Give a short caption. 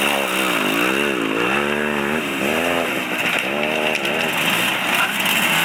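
Small moped engines revving hard under load, their pitch rising and falling again and again as they climb over loose stones.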